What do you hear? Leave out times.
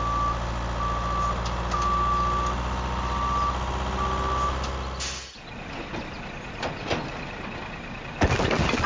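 Tractor engine running at a steady low rumble.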